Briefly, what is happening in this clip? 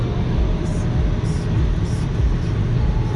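Steady low rumble of road and engine noise inside a car's cabin cruising at highway speed.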